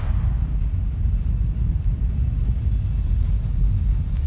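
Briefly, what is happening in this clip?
Launch-pad ambience around a fuelled Falcon 9: a steady low rumble.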